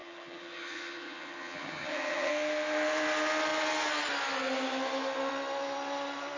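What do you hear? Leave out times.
A sport motorcycle engine passes on a race track at speed.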